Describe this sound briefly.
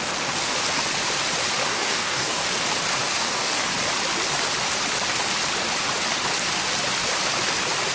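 Small waterfall running down a steep rock face into a shallow pool: a steady, unbroken rush of falling water.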